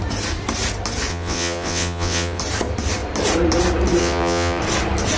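A brush scrubbing a hard disk's circuit board wet with benzene, in rapid, regular back-and-forth strokes, over a steady low hum.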